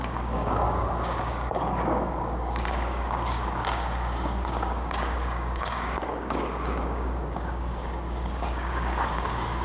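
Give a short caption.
Hockey skates scraping and carving on the ice, with sharp clacks of sticks and puck scattered throughout.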